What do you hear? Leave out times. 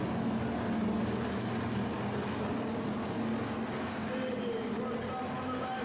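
Several hobby stock dirt-track race cars' engines running as they circle the oval. It is a steady, loud engine drone whose pitch shifts as cars accelerate and pass.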